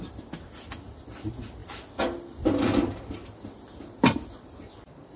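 A few knocks and a short clatter, the loudest a sharp knock about four seconds in.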